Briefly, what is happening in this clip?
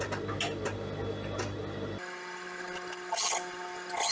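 Hands sliding and smoothing fabric on a sewing-machine table.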